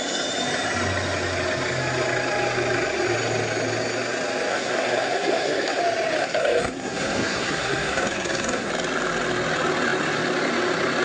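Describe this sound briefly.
Drill in a drill stand boring a small hole into the side of a metal rod-end bearing clamped in a vise.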